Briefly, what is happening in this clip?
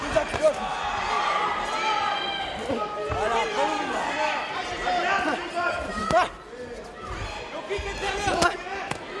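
Kickboxing bout in a large hall: voices of coaches and spectators shouting over one another.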